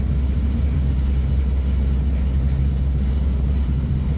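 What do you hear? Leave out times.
A passenger ferry's engines run steadily under way with a deep, even drone, over the rush of the propeller wash and wind.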